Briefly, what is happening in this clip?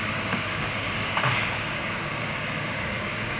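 Crawler excavator's diesel engine running steadily as it handles a bundle of steel rails on a truck.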